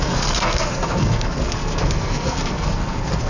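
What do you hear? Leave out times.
Hurricane wind and heavy rain: a steady rush of noise with a low rumble beneath it and scattered sharp taps throughout.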